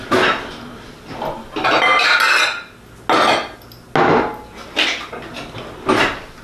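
Metal utensils and a glass measuring cup clattering on a kitchen counter: a string of sharp knocks and clinks about once a second, with a burst of rattling clinks about one and a half seconds in.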